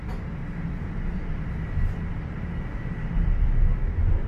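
Inside a Toronto Rocket subway car on Line 1, rumbling as the train pulls out of the station, with a faint steady whine in the middle. The rumble grows louder about three seconds in.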